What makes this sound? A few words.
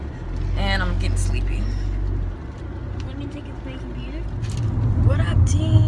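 car interior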